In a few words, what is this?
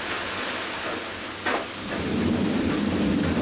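ambient noise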